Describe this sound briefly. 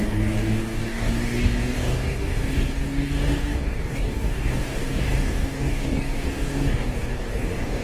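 Suzuki Bandit 600's inline-four engine under way.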